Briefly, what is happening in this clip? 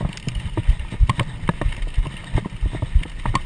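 Mountain bike ridden fast over a bumpy dirt trail: dense, irregular rattling and knocking from the bike jolting over the ground, over a constant low rumble of tyres on dirt.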